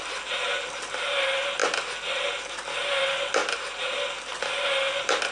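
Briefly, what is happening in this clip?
Small electric motor of a kinetic sculpture running with a light, wavering hum, swinging a plastic strip across a paper sheet on a wooden board.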